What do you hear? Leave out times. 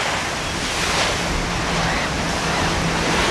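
Wind buffeting the microphone over the wash of waves and water, with a catamaran center-console boat's outboard engines droning underneath.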